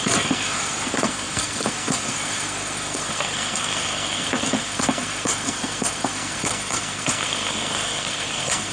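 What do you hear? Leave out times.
Cardstock pieces being handled and pressed together on a work table: about a dozen scattered light taps and clicks.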